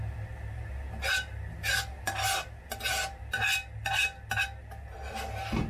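Metal ladle scraping the inside of a wok, about ten quick strokes with a metallic ring, starting about a second in and stopping near the end.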